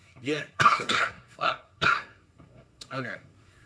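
A man coughing in a series of short, hard coughs, about six in all, bunched together in the first half and one more near the end.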